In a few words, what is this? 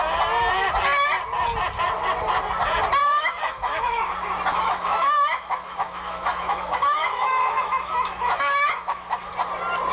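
ducks and chickens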